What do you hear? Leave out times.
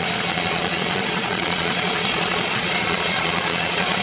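Sawmill band saw running with a steady machine hum.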